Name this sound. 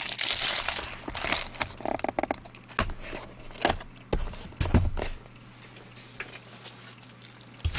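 plastic wrapper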